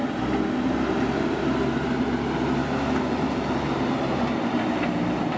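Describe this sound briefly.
JCB 3DX backhoe loader's diesel engine running, its pitch rising and falling as the machine is driven and worked.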